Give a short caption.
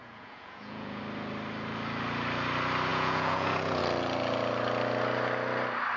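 Jaguar XFR's supercharged 5.0-litre V8 running at low revs.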